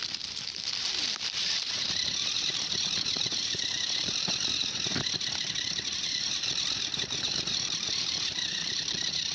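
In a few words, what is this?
RC car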